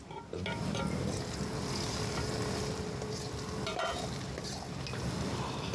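Browned onions and spices sizzling in hot ghee in a metal kadai while a metal ladle stirs and scrapes them, with a few sharp clinks of the ladle against the pan.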